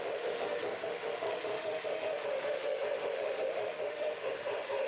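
O-gauge model trains, including a K-Line Allegheny 2-6-6-6 steam locomotive, running on three-rail track: a steady rolling rumble and motor hum with a fine, rapid clatter of wheels on the rails.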